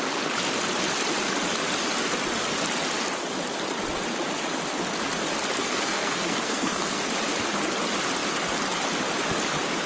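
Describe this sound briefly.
Shallow mountain trout stream rushing over rocks in a riffle right at the microphone: a steady, loud wash of water.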